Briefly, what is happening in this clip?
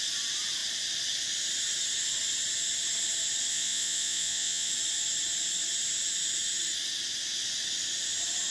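Cicadas in chorus: a continuous high buzz.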